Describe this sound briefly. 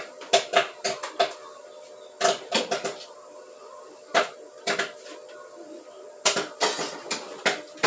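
Popcorn popping in a kettle-style popcorn machine: scattered single sharp pops, sparse as the batch nears done.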